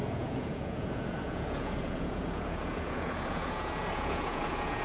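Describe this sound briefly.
A PCC streetcar rolling past on its rails, a steady rumble and rush of wheel and running noise.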